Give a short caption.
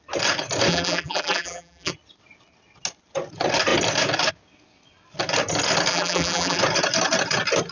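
Sewing machine stitching in short runs, the needle clattering rapidly, as a fabric flower is sewn round and round onto a round cloth base.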